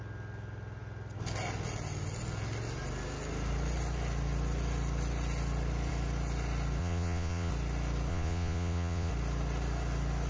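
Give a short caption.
Airless arc gouging rod (Electra AAA, run on DCEN) arcing against the steel of an excavator bucket's cutting edge.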